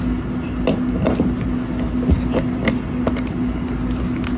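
A few faint clicks and taps as a screwdriver and fingers handle a PCIe NVMe adapter card with a metal heatsink, the two sharpest about a second in, over a low steady hum.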